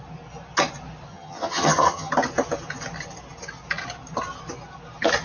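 A seasoning shaker shaken and tapped over a pan of vegetables: a few sharp clicks, and a short run of rattling taps about two seconds in.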